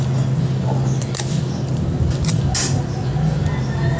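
Four sharp clicks from small repair tools being handled, one louder than the rest, over a steady low hum.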